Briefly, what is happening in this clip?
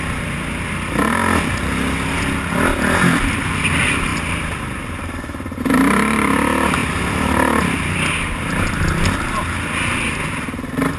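Dirt bike engine revving up in repeated bursts as the throttle is opened and shut over rough trail, under a steady low drone of the engine running between blips.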